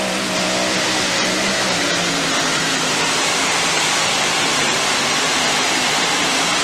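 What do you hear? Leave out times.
Supercharged pulling engine running at full throttle as it drags a weight-transfer sled.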